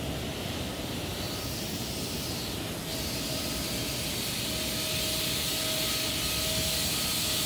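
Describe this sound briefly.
Steady roar of cement plant machinery.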